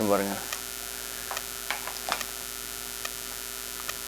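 A man's voice for the first half-second, then a steady faint hiss with a low electrical hum and a few faint clicks.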